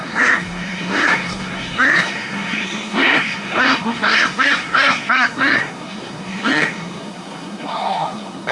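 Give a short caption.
Ducks quacking, many short calls in quick runs, some overlapping.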